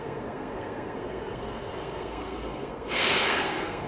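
A person's loud, breathy exhale, a sigh close to the microphone about three seconds in that fades over about a second: the sigh that follows emptying the lungs in a relaxation breathing exercise. Steady room noise runs underneath.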